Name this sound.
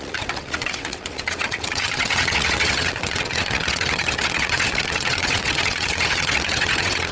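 aircraft engine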